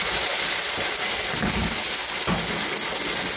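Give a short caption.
Vegetables sizzling as they cook down in a frying pan, stirred with a wooden spoon, with scattered clicks and scrapes of the spoon against the pan.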